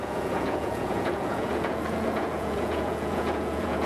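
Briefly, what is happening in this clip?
Wheel loader's diesel engine running with a REMU hydraulic screening bucket.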